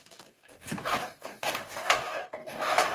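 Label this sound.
handling noise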